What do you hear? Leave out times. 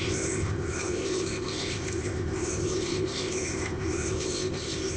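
A Magnacut steel knife blade (Kershaw Bel Air) being stroked back and forth on a coarse 240-grit silicon carbide whetstone. It makes a steady, even scraping.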